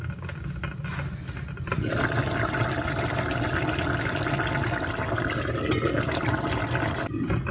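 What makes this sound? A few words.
simmering stew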